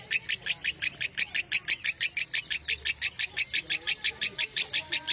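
Lovebird ngekek in the long 'konslet' style: an unbroken run of rapid, high-pitched chattering calls, about seven or eight a second, evenly paced and steady in loudness.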